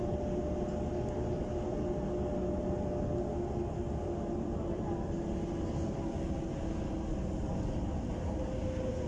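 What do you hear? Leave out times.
Solaris Urbino 12 city bus driving, heard from inside the passenger cabin: a steady engine and road rumble with a hum whose pitch rises and falls slowly as the bus changes speed.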